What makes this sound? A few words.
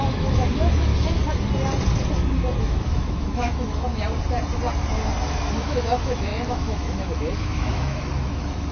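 bus engine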